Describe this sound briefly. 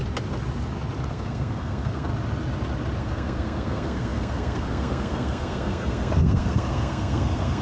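2020 Ford F-150 pickup's engine running, heard as a steady low rumble inside the cab.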